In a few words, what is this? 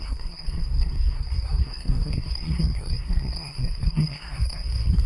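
cicada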